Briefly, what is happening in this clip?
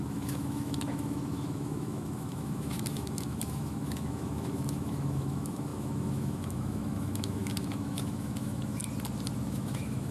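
Steady low hum of a running engine, with light, scattered crackling clicks from the plastic sheet as hands press and fold dough on it.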